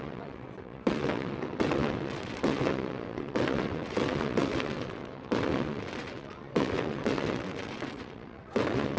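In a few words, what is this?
fireworks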